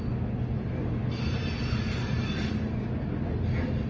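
Freight train of hopper cars rolling past: a steady low rumble of wheels on rail, with a high hissing wheel squeal rising over it for about a second and a half starting just after a second in.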